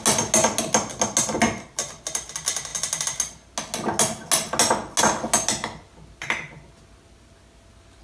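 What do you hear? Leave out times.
Long-handled metal spoon stirring herbs in liquid in a glass jar: rapid clinking and scraping of metal against glass, with a ringing note.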